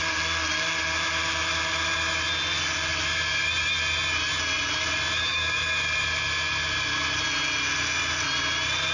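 Quadcopter's electric motors and propellers whining steadily, heard close up through the craft's onboard camera, the pitch wavering slightly now and then.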